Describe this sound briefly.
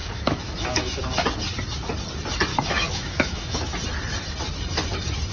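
Large fish-cutting knife slicing fish flesh and scraping and knocking against a wooden log chopping block, with irregular sharp taps and rasping scrapes over a low steady background hum.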